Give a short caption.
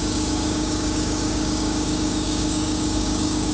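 Glass-bead blast cabinet in use: loud, steady hiss of the blast gun spraying glass beads against a steel speaker cabinet, stripping paint, over a steady machine hum.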